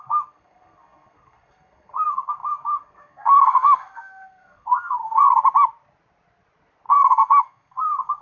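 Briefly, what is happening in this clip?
Zebra dove (perkutut) cooing.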